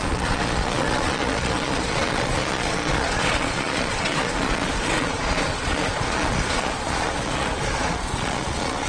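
Steady wind rush and road rumble on the microphone of a road bike riding along a paved road, pulsing faintly about two to three times a second.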